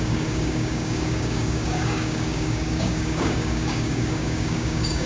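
Steady mechanical hum of workshop equipment, with a few faint clicks of metal engine parts being handled on the short block.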